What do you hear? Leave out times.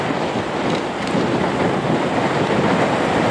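Steady roar of a Lockheed Martin C-130J Hercules' four turboprop engines as the aircraft taxis, mixed with wind buffeting the microphone.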